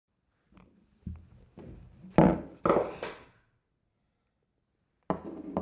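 A series of knocks and thumps on a wooden tabletop, some with a short scrape, as a plush hand puppet is worked against the table. The loudest come in a cluster about two and a half to three and a half seconds in, then two more sharp knocks near the end.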